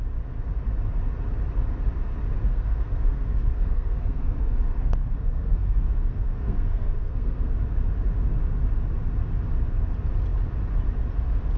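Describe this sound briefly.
A car driving on city streets.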